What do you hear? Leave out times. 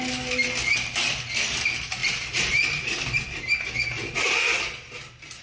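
RIDGID closet auger being cranked and worked into a clogged toilet: its cable squeaking and scraping in the porcelain bowl and trap in short high chirps, with water sloshing.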